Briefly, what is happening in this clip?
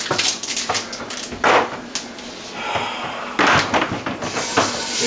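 Kitchen clatter: a run of clicks and knocks with two sharp bangs.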